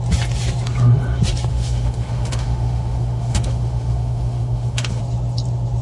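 A few faint scattered clicks and scuffles as a puppy paws at and bites a plush toy hanging on a string, over a steady low hum.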